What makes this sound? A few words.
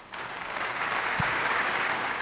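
audience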